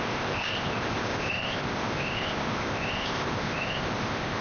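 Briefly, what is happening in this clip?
Wet forest ambience.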